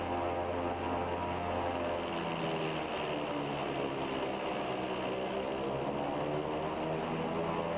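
Il-14's left Shvetsov ASh-82T radial engine and propeller running steadily during a ground run-up, heard from inside the cockpit. The tone of the drone changes about two seconds in and settles back near the end.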